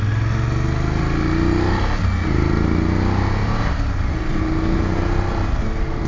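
BMW F750GS's parallel-twin engine accelerating through the gears while riding: the engine note climbs, drops at each upshift, and climbs again several times.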